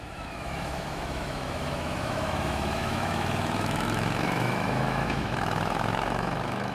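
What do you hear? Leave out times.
Harley-Davidson Twin Cam 110 air-cooled V-twin engine running loud and close.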